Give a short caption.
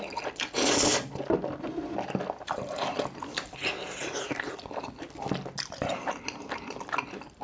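Close-miked eating.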